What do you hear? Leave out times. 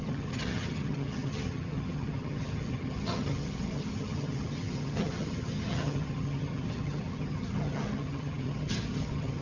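Steady low hum of kitchen equipment, with scattered light knocks and rustles of plastic wrap and plastic tubs being handled on a plastic cutting board.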